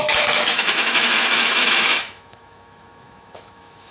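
Clear plastic cup knocked over on a wooden table: a few quick knocks, then about two seconds of steady clattering as it rolls, stopping abruptly.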